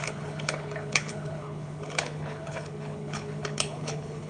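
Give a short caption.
Small, irregular clicks and taps of hands handling an LED work light and fiddling with its bracket screw and small fittings, over a steady low hum.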